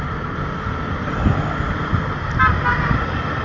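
TVS Apache RTR motorcycle riding at road speed: a steady low engine and wind rumble. A short horn toot comes about two and a half seconds in.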